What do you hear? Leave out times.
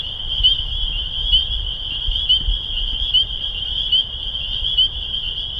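Chorus of spring peepers (Pseudacris crucifer).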